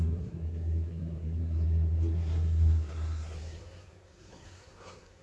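Dudley Tri-shell high-level toilet cistern and its flush pipe giving a low rumbling drone of running water that dies away about three seconds in.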